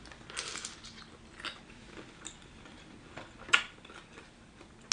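Wet eating sounds from seafood in Cajun sauce: mouth smacks, chewing and sharp clicks as shells are peeled, the loudest click a little before four seconds in.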